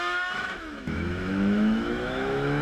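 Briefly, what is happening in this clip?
Kawasaki ZX14R's 1441 cc inline-four at full throttle: two long pulls rising steadily through the revs, each dropping off sharply as the throttle shuts, with a quieter stretch between them.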